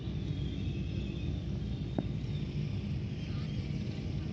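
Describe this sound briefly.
Cricket bat striking a leather ball in the nets.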